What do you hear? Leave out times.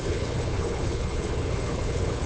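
Steady low background rumble and hum with no distinct events.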